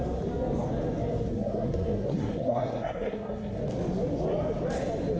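Indistinct people's voices talking in a large sports hall, with its echo.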